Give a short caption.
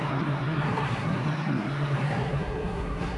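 Steady low rumble and hum of shipboard machinery and ventilation, with a broad noisy hiss over it and no distinct events.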